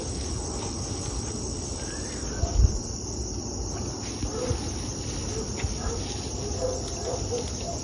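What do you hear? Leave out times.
Steady, faint chorus of crickets in a weedy field.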